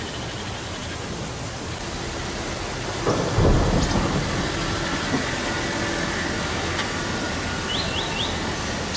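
Low rumbling noise, with a Kubota compact tractor's diesel engine running steadily from about three and a half seconds in as it carries a heavy load on its front loader.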